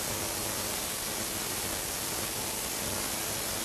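Tesla coil discharging, its sparks arcing into a hand-held glass flask of low-pressure hydrogen: a steady, dense sparking hiss.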